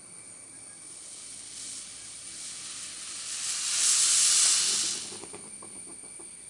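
Milk kashaya coming to a boil in a steel pot on a gas burner. A hiss of rising foam and steam builds over a few seconds, is loudest about three and a half to four and a half seconds in, then cuts off fairly suddenly, followed by a short run of small bubble pops.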